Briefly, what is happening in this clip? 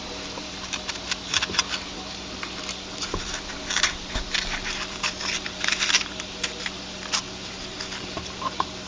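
Irregular crisp crackles and snaps as a raw red bell pepper is torn apart by hand and its seeds and core pulled out, with light taps on a plastic cutting board. A steady low hum sits underneath.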